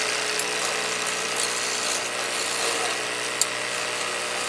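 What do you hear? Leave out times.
Lathe running while a hand-held turning tool cuts into a spinning bowl blank of epoxy resin with autumn leaves cast in it: a continuous scraping hiss of the cut over the motor's steady hum, with louder surges as the tool bites.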